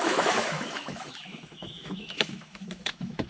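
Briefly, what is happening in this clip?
Kayak paddle strokes splashing in the water, with a few sharp knocks in between.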